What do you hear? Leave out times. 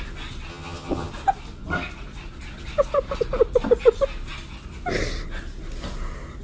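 A fawn pug making repeated short vocal sounds, some in quick runs of several calls in a row, with light clicks between.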